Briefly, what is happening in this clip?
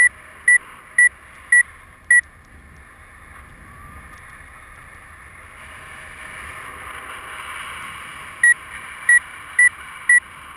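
Paragliding variometer beeping.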